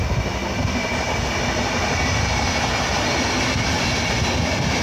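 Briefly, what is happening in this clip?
Deutsche Bahn Intercity train, white coaches and a red electric locomotive, rolling past on the main line: a steady rail rumble with low thumps from the wheels.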